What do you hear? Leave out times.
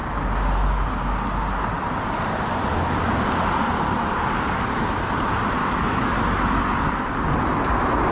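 Road traffic on a city street: cars passing one after another, their tyre and engine noise swelling and fading several times.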